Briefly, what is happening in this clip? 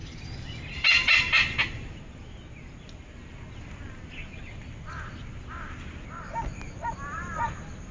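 Birds calling: faint scattered chirps.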